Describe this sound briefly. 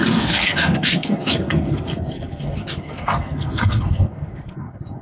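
Rustling and scraping handling noise with many small knocks, from a camera being moved about and rubbed by a gloved hand.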